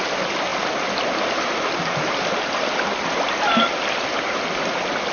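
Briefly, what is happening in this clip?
Shallow rocky stream rushing and babbling steadily over stones.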